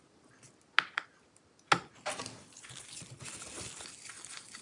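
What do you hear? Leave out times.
Small sharp clicks and light scraping as a screwdriver works the battery screws inside an opened laptop, with gloved hands handling the chassis.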